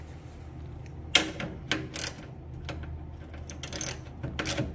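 Hand ratchet clicking in short irregular runs as a bolt on a car's radiator mounting bracket is worked, with sharp clinks of metal on metal starting about one and a half seconds in.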